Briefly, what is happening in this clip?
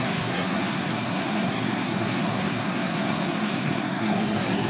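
Avant 635 compact loader's engine running at a steady speed.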